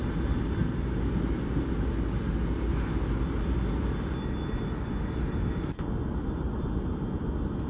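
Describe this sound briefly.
BNSF diesel locomotives idling with a steady low rumble.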